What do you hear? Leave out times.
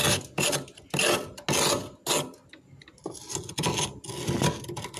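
Thick freezer frost being scraped with a small hand tool.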